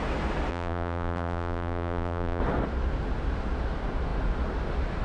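Steady low rumble and hiss of ambient noise beside a moored warship, with the sound shifting about two and a half seconds in.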